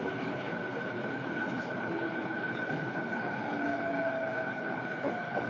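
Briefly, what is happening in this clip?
Running sound of a JR East E233-7000 series electric train, heard from inside a motor car. There is a continuous rumble of wheels on rail with a steady high whine from the Mitsubishi IGBT VVVF traction equipment.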